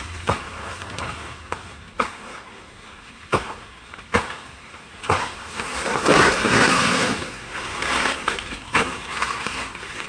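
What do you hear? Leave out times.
Machete chopping at a banana plant.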